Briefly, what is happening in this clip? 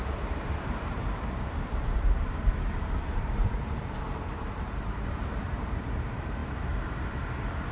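Steady low background rumble with a faint hiss, unchanging and without any distinct events.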